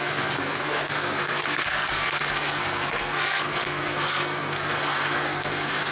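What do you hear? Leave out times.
Paper pages and a songbook rustling as they are leafed through, with a few light knocks, over a steady electrical hum.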